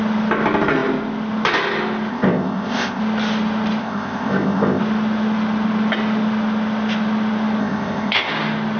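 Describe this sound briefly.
Arc welding on a steel furniture frame: crackling bursts of the weld arc in two short runs, over a steady low hum.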